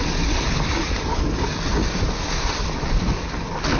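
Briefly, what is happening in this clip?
Steady rushing noise with wind buffeting the microphone.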